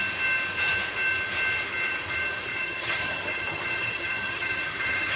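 Freight train of loaded covered hopper cars rolling past, the noise of steel wheels on the rail with a high, steady squeal over it.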